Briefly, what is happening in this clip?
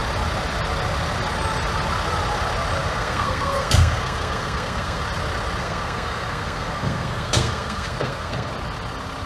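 Heavy truck engine running.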